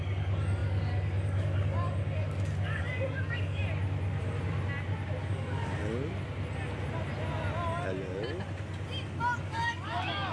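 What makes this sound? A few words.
car engine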